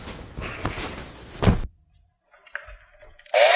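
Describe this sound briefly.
Clothes rustling as a basketball jersey is pulled off over the head.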